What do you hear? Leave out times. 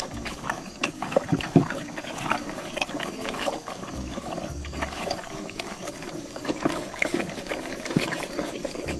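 Horses grazing and eating from a hand: an irregular run of short crunching clicks and rustles from grass being torn and chewed.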